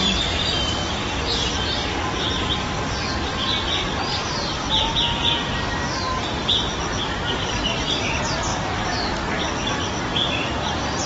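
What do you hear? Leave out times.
Small birds chirping, many short high calls throughout, over a steady outdoor background hiss.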